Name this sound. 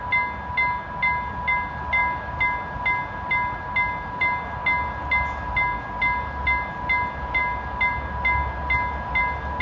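crossing bell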